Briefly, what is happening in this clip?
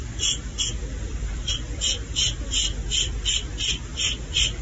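A 1960 Gillette Flare Tip double-edge safety razor with a Super Iridium blade scraping through lathered stubble on the chin and upper lip.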